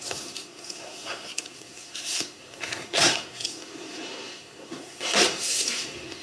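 A paper trimmer being handled and moved on a craft table: a sharp knock a little under three and a half seconds in and another about two seconds later, with faint handling noises between.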